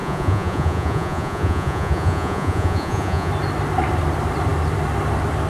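Steady low outdoor background rumble, with a few faint, short, high bird chirps around the middle.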